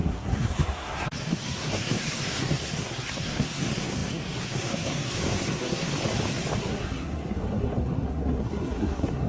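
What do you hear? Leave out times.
Wind buffeting the microphone over the steady rush of floodwater.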